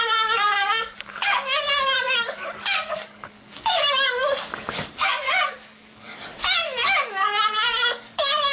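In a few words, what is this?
dog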